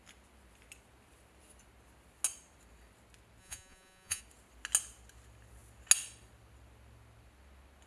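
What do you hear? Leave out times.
Sharp metallic clicks and taps from a brass belt buckle being handled: its hook and hinged clasp knock against the plate, about seven clicks spaced unevenly.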